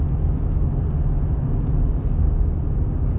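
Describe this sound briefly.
Steady low rumble of road and engine noise inside a moving car, with faint scattered ticks.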